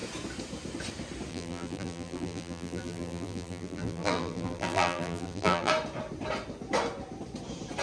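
Milking parlour machinery running with a steady hiss, then, from about four seconds in, a series of irregular sharp metallic clanks and clatters, some briefly ringing.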